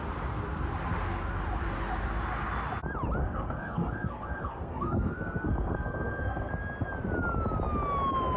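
Siren of a fire department ambulance (Medic 57) running on a call, over steady road noise. About two and a half seconds in, it gives five quick rising-and-falling yelps, then switches to a long wail that climbs, holds and slowly falls.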